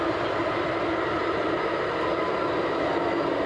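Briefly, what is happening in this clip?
Amtrak passenger train led by a GE P42DC diesel locomotive passing.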